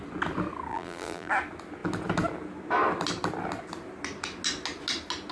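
Budgerigar chattering in short chirps and warbles, one louder call about halfway through. Sharp clicks come in quick succession in the second half.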